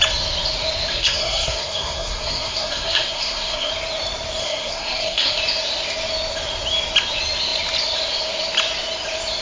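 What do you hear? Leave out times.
White-backed woodpecker pecking at dead wood while foraging.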